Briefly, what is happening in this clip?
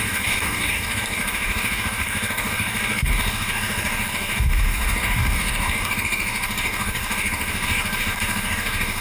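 ATV engine running steadily at low throttle while crawling over rocks.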